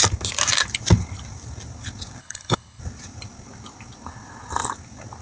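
Close-up mouth sounds of eating: sips of udon broth from a small cup, with chewing. They are loudest in the first second and faint after that.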